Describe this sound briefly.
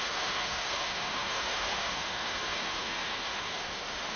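Oxy-acetylene cutting torch hissing steadily as its cutting-oxygen jet burns through the weld holding a flange onto a steel pipe.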